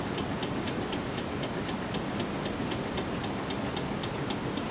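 Homemade tin-can Stirling engine running on after its heat is pulled out, giving a regular click about four times a second. The click comes from a little too much play where the connecting rod joins the crank pin, as the builder thinks.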